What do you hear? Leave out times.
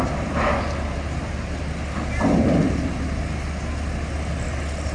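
Cars driving off a ferry's stern ramp onto the quay, over a steady low hum from the ship. Dull thumps come now and then.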